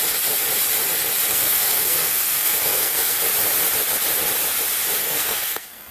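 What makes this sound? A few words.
plasma cutter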